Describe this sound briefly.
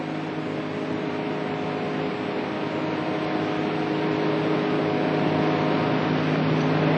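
A steady droning hum with hiss on an old film soundtrack, slowly growing louder.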